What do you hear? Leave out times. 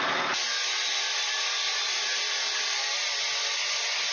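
Minitractor engine running steadily under load as it pulls a single-bottom plough through the soil, heard from inside the cab.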